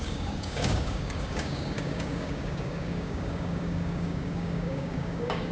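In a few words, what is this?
train door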